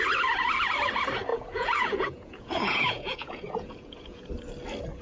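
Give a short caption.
Spinning reel's drag buzzing as a hooked big fish pulls line off. A loud stretch comes first.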